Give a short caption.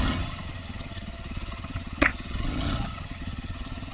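Yamaha WR450F four-stroke single-cylinder dirt bike engine on a woodland trail, revving up and down with a few sharp knocks from the bike over bumps.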